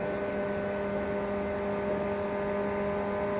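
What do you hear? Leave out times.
JR 115 series electric multiple unit heard from inside its motor car: the traction motors and gears whine as several steady tones that slowly rise in pitch as the train gathers speed, over the rumble of wheels on rail. A few clicks and knocks come through from the running gear.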